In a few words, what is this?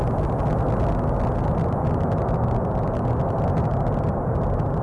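volcano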